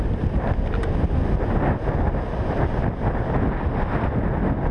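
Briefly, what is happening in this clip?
Wind rushing hard over a camera microphone on a downhill longboarder at speed, mixed with the steady rumble of the board's wheels rolling on asphalt.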